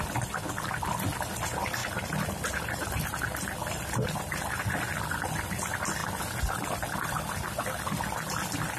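Coconut-milk chicken stew bubbling faintly at a simmer in a pan, with many small pops; a wooden spatula stirs through it about three and a half seconds in.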